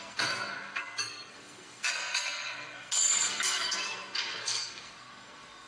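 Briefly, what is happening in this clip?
Metal clanking at a workshop machine.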